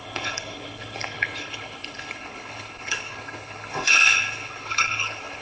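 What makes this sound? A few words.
cutlery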